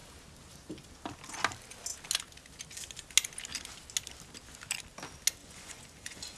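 Scattered small, sharp clicks and clinks at uneven intervals over a low steady rumble; the loudest come around the middle.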